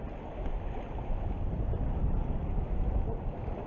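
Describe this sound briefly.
Wind buffeting the camera's microphone: a steady low rumbling rush that rises and falls without a break.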